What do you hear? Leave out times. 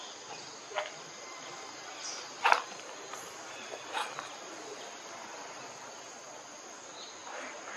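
Steady high-pitched insect drone.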